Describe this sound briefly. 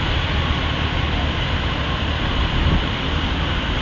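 Land Rover Defender pickup driving slowly closer, its engine and tyres heard over a steady low rumble of road traffic.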